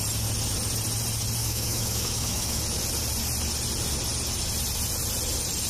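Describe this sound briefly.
Steady chorus of insects, an even high-pitched drone with a faint regular pulse.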